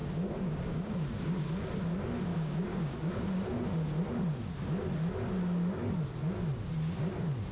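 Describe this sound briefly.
Jet ski engine running hard at speed, its pitch rising and falling over and over, with the rush of water spray underneath.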